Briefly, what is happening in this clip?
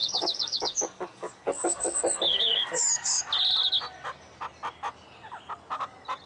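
Farmyard poultry.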